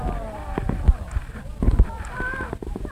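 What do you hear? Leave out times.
Voices of people watching the eclipse, indistinct.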